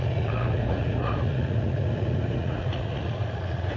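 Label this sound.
car engine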